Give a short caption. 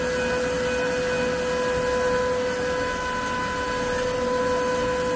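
Haas CNC mill's high-speed spindle machining a small spacer with the machine door open.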